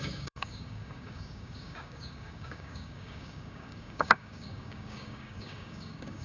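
Birds chirping in the background, short repeated high chirps, with one sharp knock about four seconds in.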